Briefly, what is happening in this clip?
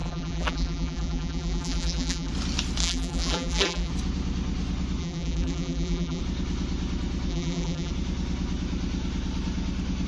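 Bubble-wrap packaging rustling and crinkling in a handful of short bursts as it is handled, over a steady low hum.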